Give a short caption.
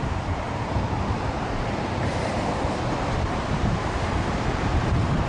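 Steady wind rumble buffeting the microphone, mixed with road traffic noise.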